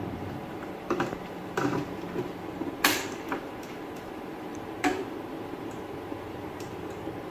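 A few faint, sharp small clicks spread over several seconds, the loudest about two and a half seconds in, as a jumper wire is handled at the input terminal strip of an Eaton smart relay control panel.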